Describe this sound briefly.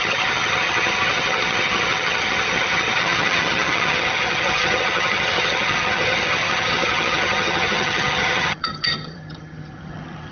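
Metal lathe running steadily, its drive giving a hum with several steady tones, while the spinning workpiece in the 3-jaw chuck is dressed with an abrasive strip.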